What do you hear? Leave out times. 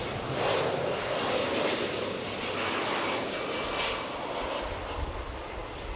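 Boeing 737 MAX 8's CFM LEAP-1B jet engines running at taxi power, a steady jet whine over a low rumble.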